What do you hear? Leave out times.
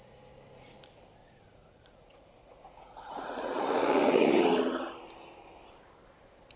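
A vehicle passes on the road.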